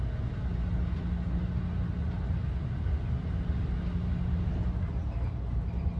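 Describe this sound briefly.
Running noise inside a JR 211 series electric train car between stations: a steady rumble from the wheels on the rails and the machinery under the floor.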